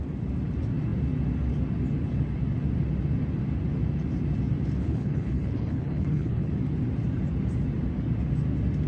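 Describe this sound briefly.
Steady cabin noise of a Boeing 787-8 in flight, heard from a window seat beside the engine: a low, even rush of the jet engine and airflow.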